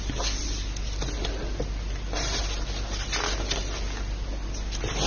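Paper pages of a large softcover colouring book being turned by hand: faint rustles with several soft swishes as the pages lift and fall.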